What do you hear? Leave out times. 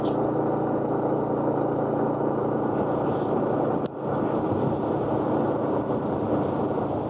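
Yamaha Exciter 150's single-cylinder four-stroke engine running steadily as the motorbike is ridden along the road.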